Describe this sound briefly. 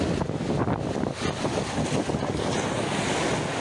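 Wind buffeting the microphone over small sea waves washing and foaming at the shoreline, a steady loud rush.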